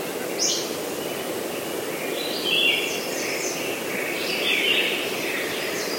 Nature Conservancy Oxbow Preserve near Swan Lake
Bigfork, Mt, USA, 25 June 2011, 10:39